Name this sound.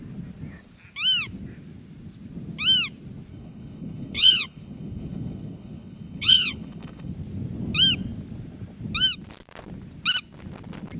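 animal call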